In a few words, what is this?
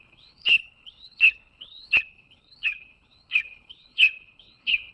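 eagle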